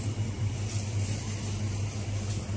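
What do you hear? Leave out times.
Steady low mechanical hum of a supermarket's refrigeration and ventilation machinery.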